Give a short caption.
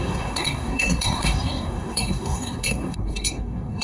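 Metal fork scraping and tapping against a bowl as beaten egg is scraped out into a pan, with scattered clinks.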